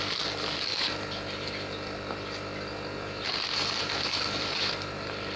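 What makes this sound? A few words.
sprinkling powder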